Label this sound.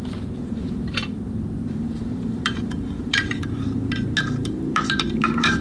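spoon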